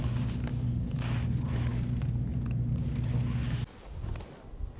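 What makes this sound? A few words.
hum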